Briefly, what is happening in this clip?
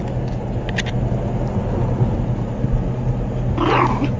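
American Eskimo puppies squealing and yelping a few times.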